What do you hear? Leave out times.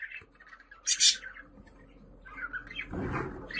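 Budgerigar warbling and chattering: a fast, jumbled stream of chirps, clicks and squawky notes in long bouts, broken by a couple of short pauses.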